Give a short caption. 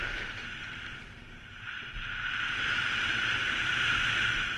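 Snowboard sliding down groomed snow.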